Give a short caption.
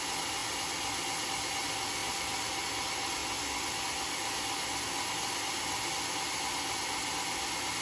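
Band sawmill running without load, a steady even whir with a few steady tones and no cutting.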